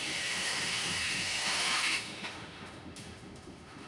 Sound effects > Vehicles
A freight train slowly coming into a freight yard. It is coming around a curve so it is very, very screechy and loud.
city, field-recording, freight, heavy, locomotive, loud, metallic, noise, railroad, rumble, screech, train, transportation, urban